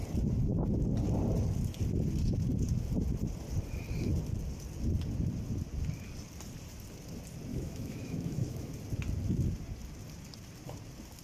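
A long, uneven rumble of thunder that dies away over about ten seconds.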